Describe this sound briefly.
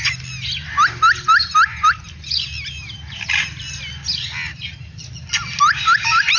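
Rose-ringed parakeets chirping.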